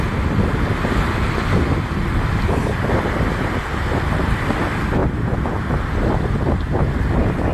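Brisk sea breeze blowing across the microphone over choppy water: a steady rushing wind noise with the wash of small waves beneath it.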